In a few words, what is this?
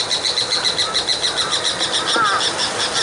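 crows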